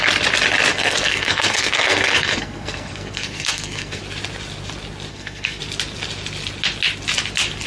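Product packaging crinkling and rustling as it is handled and worked open for about three seconds, then scattered light clicks and taps.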